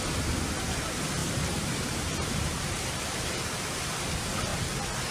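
Heavy downpour on a flooded street: a steady, even rushing hiss of rain that cuts off abruptly near the end.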